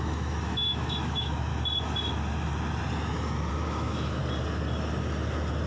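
Kuldeep combine harvester running steadily as it cuts standing rice: a constant engine drone over a low hum. A few short, high chirps come about a second in.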